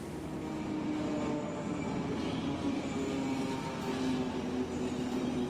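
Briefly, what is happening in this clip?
A passenger train rolling past close by along a station platform, its wheels and coaches making a steady rolling rumble.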